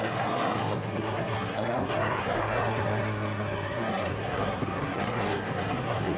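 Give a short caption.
Swiss Air Force Super Puma twin-turbine helicopter in flight.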